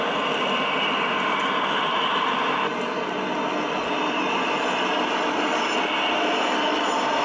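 Model diesel locomotive running past close by on the layout: a steady running noise of the train moving along the track.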